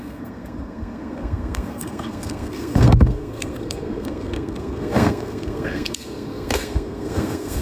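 Handling noise of a phone being moved about: a dull thump about three seconds in, then a few lighter knocks, over a steady background hum.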